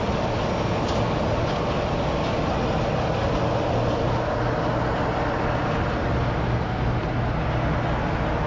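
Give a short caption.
Diesel engine of harvest machinery running steadily under load, loud and continuous.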